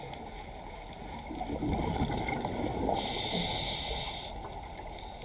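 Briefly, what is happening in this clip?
Steady underwater noise heard through a camera housing on a scuba dive.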